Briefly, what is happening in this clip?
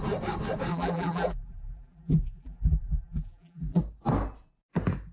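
Hacksaw cutting through an aluminium block clamped in a bench vise, in two bouts of quick, even strokes.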